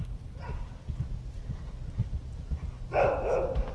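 An animal call with a wavering pitch, under a second long, near the end, after a fainter falling call about half a second in; a low rumble runs underneath.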